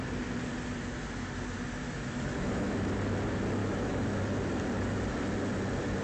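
Heavy diesel engine running steadily over churning water. Its note changes and it grows slightly louder about two and a half seconds in.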